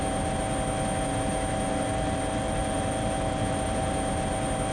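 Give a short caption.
Steady drone of an aircraft's engines heard from on board, with a low rumble and several constant whining tones.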